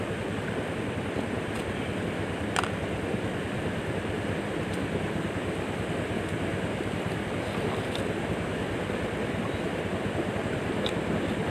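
Steady rush of flowing river water, with a few short sharp clicks from a knife cutting through a cucumber.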